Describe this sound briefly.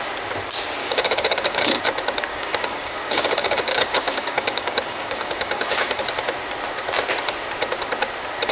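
A kitten batting and chasing a tinsel ball across carpet and a vinyl floor: light crinkly rustles and small clicks and pats, coming in short spells with quieter gaps between.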